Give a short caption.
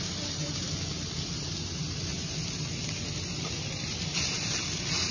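Thick beef steaks searing on a flat steel teppanyaki griddle, sizzling steadily.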